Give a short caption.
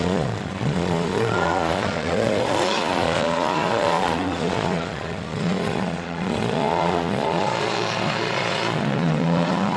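UTV engine working hard on a steep hill climb, its revs rising and falling rapidly over and over as the throttle is worked and the tyres scrabble for grip.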